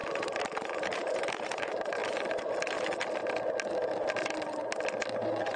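Dualtron Eagle Pro electric scooter riding at a steady pace: the hub motors give a steady hum that wavers slightly in pitch, over tyre and road noise, with frequent small clicks and rattles.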